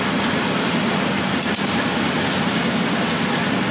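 Steady airflow noise of a laboratory biosafety cabinet's blower running, with a brief click a little under two seconds in.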